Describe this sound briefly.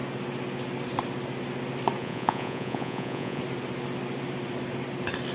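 Steady rain on a corrugated roof over a constant low hum.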